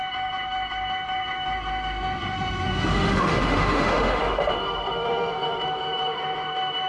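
Dutch level-crossing bells ringing steadily. A train rushes past about two and a half to four and a half seconds in, its noise and low rumble swelling quickly to the loudest point and then fading, with a sharp click near the end of the pass.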